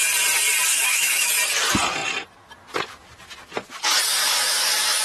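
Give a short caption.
Angle grinder grinding the edge of a steel bracket clamped in a vise. A few light metal clicks.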